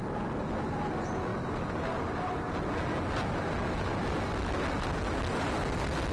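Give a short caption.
Wind rushing over the microphone of a Honda automatic scooter on the move, with the scooter's engine and tyre noise running steadily underneath.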